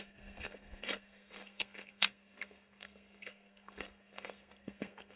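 A person chewing crispy fried food close to the microphone, with irregular crunches; the sharpest crunch comes about two seconds in.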